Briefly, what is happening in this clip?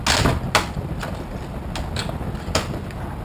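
Blade-and-plastic snaps as small 3D-printed plastic parts are pried off the print plate and cleaned up: a few sharp snaps.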